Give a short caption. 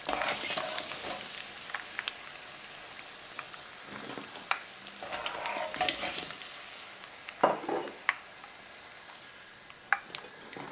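Hot oil sizzling steadily as doughnuts fry, with clinks and scrapes of a metal wire skimmer against the pan as they are turned and lifted out.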